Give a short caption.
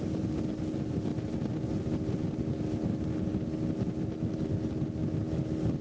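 Motorboat engine running steadily under way, a constant drone with an unchanging pitch.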